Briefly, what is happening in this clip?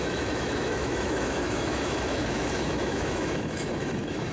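Freight train of tank cars and high-sided gondolas rolling past on the rails: a loud, steady rumble of wheels and cars passing by.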